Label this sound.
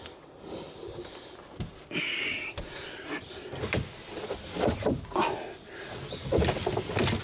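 conduit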